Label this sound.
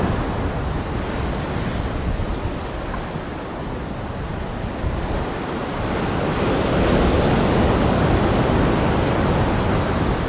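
ocean waves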